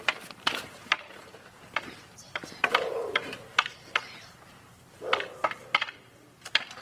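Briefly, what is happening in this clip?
Street hockey sticks clacking and scraping on pavement in quick, irregular knocks, with children shouting in between.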